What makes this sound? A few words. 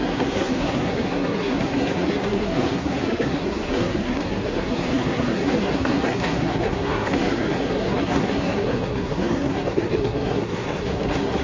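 freight train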